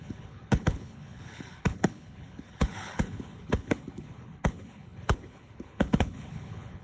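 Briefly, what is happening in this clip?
Aerial fireworks shells bursting in rapid, irregular succession.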